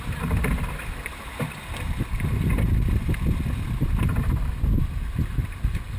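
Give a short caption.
Wind buffeting the microphone over water rushing along the hull of a Dufour 45e sailing yacht under way, with a few sharp knocks.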